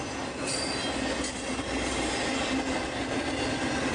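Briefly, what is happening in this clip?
Freight train of trailer-on-flatcar intermodal cars rolling past at speed, a loud steady rush of steel wheels on rail. Short faint high-pitched wheel squeals come and go through it.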